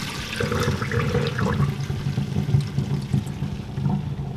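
Soaking water poured from a glass bowl through a metal mesh strainer into a stainless steel sink, splashing at first and thinning to a trickle as the bowl empties. This is the salty soaking water being drained off dried salt cod.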